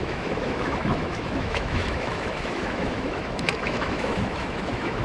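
Sea water lapping and sloshing at the waterline, an even wash with a few faint light ticks.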